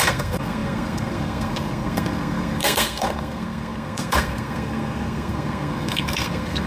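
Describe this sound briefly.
A few sharp clicks and clatters of a clear plastic compartment box of small wire-brush bits being opened and handled in a stainless steel tray, in four short bursts with the first the loudest.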